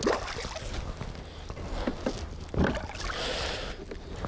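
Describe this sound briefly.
A hooked bass splashing and thrashing at the water's surface beside a kayak as it is reeled in and swung aboard, with scattered splashes and several sharp knocks against the hull.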